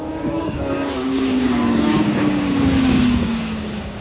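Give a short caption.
Racing motorcycles passing at speed on a wet track, three loud pass-bys, the engine note dropping in pitch as each goes by.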